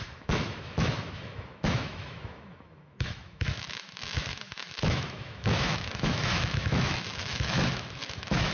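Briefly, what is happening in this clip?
Aerial fireworks display.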